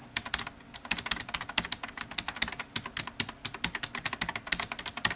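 Rapid, irregular typing on a computer keyboard, a quick run of keystroke clicks that stops abruptly near the end.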